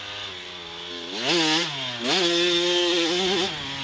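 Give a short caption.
A Kawasaki KX105 supermini's two-stroke engine, heard from the rider's helmet, revving hard and dropping back as he goes on and off the throttle through the corners. There are about seven loud throttle surges.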